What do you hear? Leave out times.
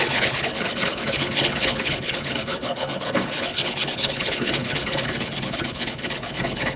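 Hand sanding of metal.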